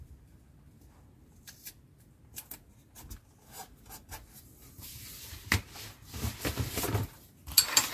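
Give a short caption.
Paper rustling as a glossy partwork magazine is handled and its pages are turned, in several short bursts, with a few small clicks of handling on the table.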